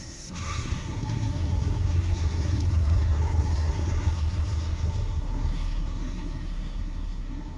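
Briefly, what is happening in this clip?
Freight cars rolling past on the rails.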